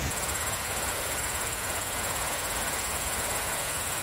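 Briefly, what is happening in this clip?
Steady outdoor ambience with an even, high hiss.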